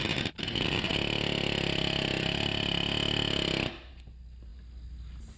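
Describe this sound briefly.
Palm nailer hammering rapidly against a rust-seized PTO shaft's telescoping tube, which has been heated with a torch, to vibrate the stuck sections free.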